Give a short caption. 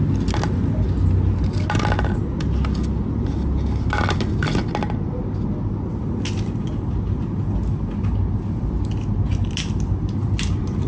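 Small plastic toy cars clicking and clacking as they are handled and knocked on a tiled floor, in scattered irregular taps with a few louder clacks, over a low steady hum.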